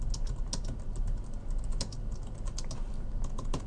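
Computer keyboard being typed on: a quick, irregular run of key clicks as a short phrase is typed out.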